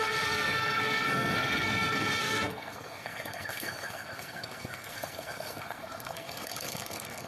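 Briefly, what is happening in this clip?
Air blown through a bamboo blow pipe into the embers of a wood fire, sounding a steady horn-like note with overtones in two long blows.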